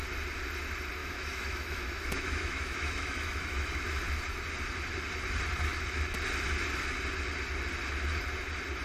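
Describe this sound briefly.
Kawasaki KLR650 single-cylinder four-stroke engine running at a steady cruise under a dirt-road ride, mixed with a heavy low rumble of wind on the microphone. The level holds steady throughout, swelling slightly at times.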